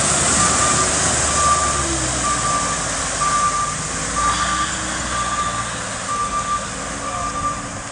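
Heavy vehicle's reversing alarm beeping steadily, a short high beep a little more than once a second, over its engine running and revving up and down, with a wash of noise.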